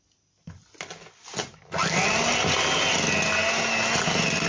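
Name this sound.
hand mixer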